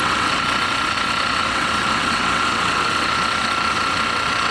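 Motor-driven Stirling engine running in reverse as a cooler, a steady mechanical running noise with a steady high whine. Driven this way it pulls heat out of its displacer end.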